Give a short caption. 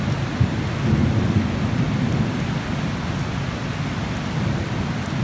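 Rain falling steadily.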